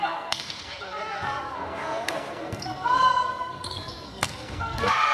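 Volleyball rally on an indoor court: girls' voices shouting calls to each other, with one long call in the middle. Sharp knocks of the ball being hit come about half a second in and again near the end, and there are brief high squeaks in between.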